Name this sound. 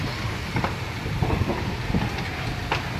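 car horn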